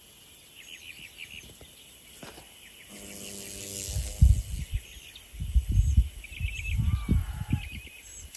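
Small birds chirping in short, quick trills several times, under low thumps and rumbles on the microphone, loudest from about four and a half to seven and a half seconds in.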